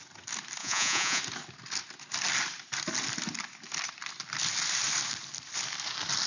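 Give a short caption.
White packing paper crinkling and rustling in irregular bursts as a leather duty belt is unwrapped and pulled out of it.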